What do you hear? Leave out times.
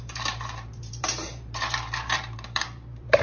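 Ice cubes dropped into a clear plastic cup, clattering and clinking against the plastic and each other.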